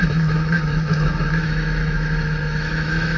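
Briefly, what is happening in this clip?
Datsun 510 race car's four-cylinder engine heard from inside the cockpit, revving hard at full throttle and upshifting down a straight.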